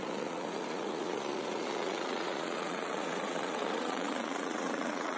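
Helicopter coming in low to land, its rotor and turbine engines running loud and steady.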